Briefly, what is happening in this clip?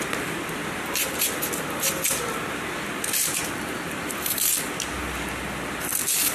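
A knife and hands working onions on a plate.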